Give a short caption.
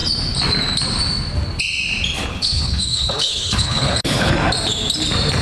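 Basketball bouncing repeatedly on a hardwood gym floor during live play, with players' voices calling out and the sound echoing in the large gym.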